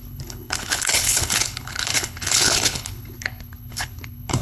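Plastic booster-pack wrapper crinkling and being torn open, loudest from about a second to two and a half seconds in, followed by a few light clicks as the trading cards inside are handled.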